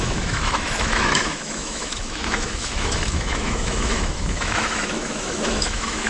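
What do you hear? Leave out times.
A mountain bike being ridden on a trail: low wind rumble buffeting the camera microphone under a steady rush of tyre and trail noise, with scattered short knocks and rattles from the bike.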